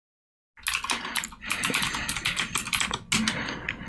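Typing on a computer keyboard: a quick, irregular run of keystrokes that starts just under a second in, after a moment of total silence.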